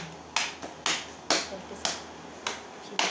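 A run of about seven sharp snapping clicks, spaced roughly half a second apart in a loose rhythm.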